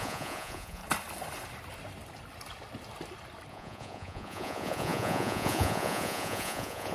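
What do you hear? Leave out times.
Water splashing and sloshing as an African elephant plays in a muddy waterhole, spraying water with its trunk.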